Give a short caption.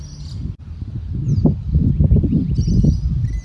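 Birds chirping over an open outdoor background.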